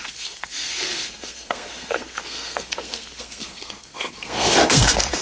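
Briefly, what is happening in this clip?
Scattered small clicks and taps over a faint sizzle.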